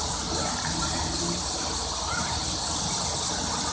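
Steady outdoor background noise: an even high hiss over a low rumble, with no distinct events.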